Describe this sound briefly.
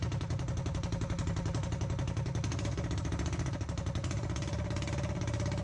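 Predator 212 Hemi single-cylinder engine, built with a Stage 2 kit and a hotter cam, being started: three short firing bursts.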